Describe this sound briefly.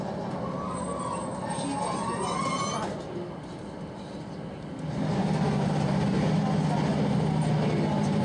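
Inside a diesel passenger train slowing through a station.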